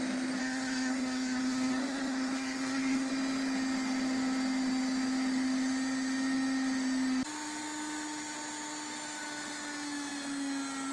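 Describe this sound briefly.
DAKE SE 5X6 RCT benchtop horizontal bandsaw running, its blade cutting through rectangular metal tubing with a steady, loud whine.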